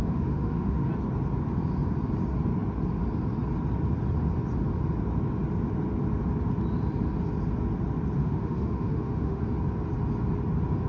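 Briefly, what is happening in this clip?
Steady cabin noise inside a Boeing 737 MAX 8 airliner: a deep, even rumble with a faint steady hum above it, unchanging throughout.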